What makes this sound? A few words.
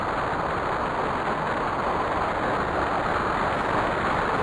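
crowd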